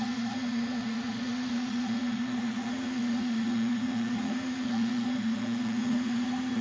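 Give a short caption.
FDM 3D printer running mid-print: a steady hum, with a fainter fluttering motor sound over it.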